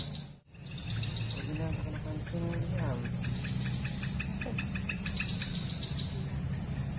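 Insects calling steadily in a high, continuous trill, with a fast run of ticking chirps midway and a low hum underneath. The sound drops out briefly about half a second in.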